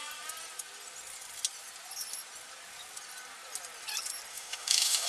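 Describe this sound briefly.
Scrubbing and rubbing the wet plastic pulsator of a top-loading washing machine to clean off built-up dirt.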